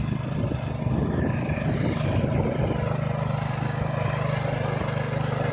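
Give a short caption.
Power weeder's small engine running steadily under load as its rotary tines churn through grassy soil.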